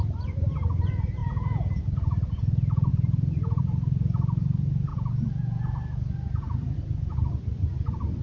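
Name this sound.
bird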